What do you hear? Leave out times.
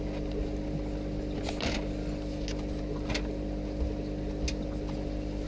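Steady electric hum of running aquarium equipment, with a few faint clicks and knocks.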